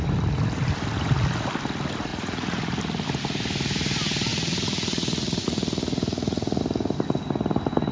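An engine running steadily with a fast, even pulse. A soft rush of water swells and fades in the middle.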